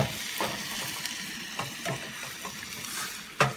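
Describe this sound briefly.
Bacon sizzling in a pan on a camp stove, a steady hiss that slowly fades.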